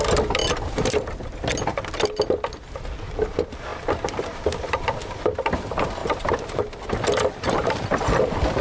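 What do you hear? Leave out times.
Small motorized toy running, with plastic parts clicking and rattling irregularly.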